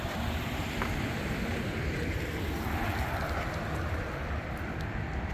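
Steady outdoor street noise: a low, even rumble of road traffic.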